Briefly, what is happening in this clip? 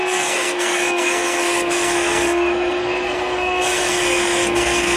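QT5 HVLP turbine sprayer running with a steady, even whine, while the gravity-feed spray gun lays on a coat of paint in passes, its hiss coming and going as the trigger is pulled and released.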